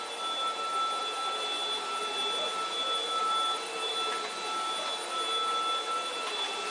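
Two cordless stick vacuum cleaners, a Dibea F20 Max and a Prosenic, running together at maximum power over carpet. Their motors make a steady high whine over the rush of air.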